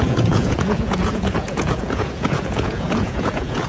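Running footsteps of a pack of marathon runners on an asphalt road: quick, uneven shoe strikes from many feet at once.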